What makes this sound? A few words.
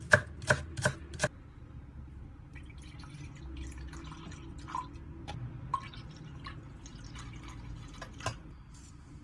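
knife chopping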